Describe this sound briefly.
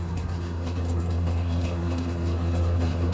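DR1A diesel multiple unit at a station platform.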